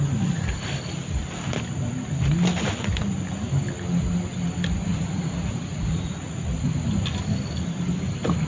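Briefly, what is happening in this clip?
Steady high-pitched drone of insects, with a few faint clicks and knocks here and there.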